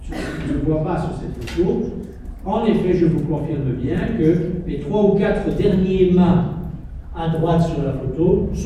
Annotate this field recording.
In the small Pierre de Coubertin auditoire, a course of politics.